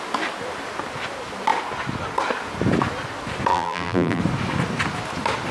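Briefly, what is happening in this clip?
Tennis ball hit back and forth on a clay court: a string of sharp pops from racket strikes and ball bounces, spaced irregularly.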